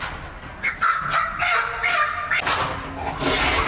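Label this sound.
tiger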